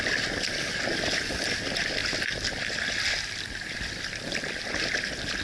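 Gentle water lapping and trickling around a sea kayak on calm sea, with small splashes and one sharper splash or knock about two seconds in.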